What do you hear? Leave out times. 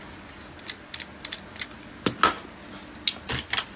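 Irregular clicks and light metallic clinks from an Abu Garcia Ambassadeur 2500C baitcasting reel and its small metal parts being handled.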